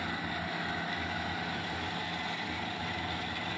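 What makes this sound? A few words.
gas burner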